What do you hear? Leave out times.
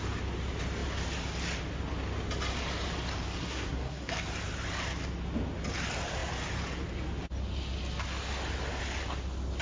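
Concrete mixer truck running steadily during a slab pour, a low engine drone under a continuous rushing noise.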